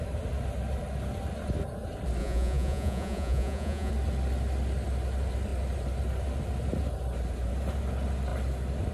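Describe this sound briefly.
Bulldozer's diesel engine running steadily with a deep drone, its level dipping briefly a few times.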